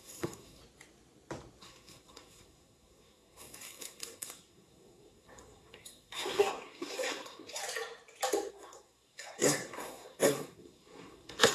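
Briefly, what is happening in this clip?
Liquid whipping cream poured from cartons into a glass stand-mixer bowl in several short pours, with the snip of scissors cutting open cream cartons and the cartons handled in between.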